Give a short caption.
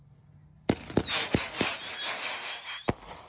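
Consumer aerial firework going off.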